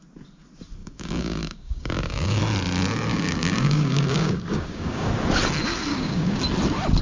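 Nylon hammock and sleeping-bag fabric rustling, with a zipper being pulled, as someone climbs out of a camping hammock. There is one sharp knock near the end.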